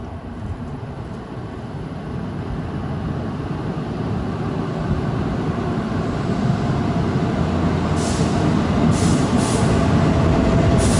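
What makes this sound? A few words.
train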